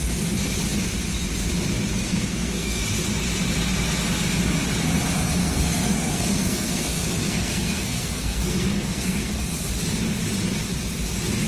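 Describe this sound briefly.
BNSF freight train passing.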